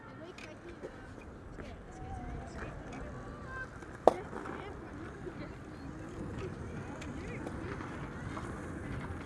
København, Denmark - Skateboarders
On a big hill streaked with curved lines (it's superb), skateboarders playing during a sunny afternoon.
16 April 2019, 15:20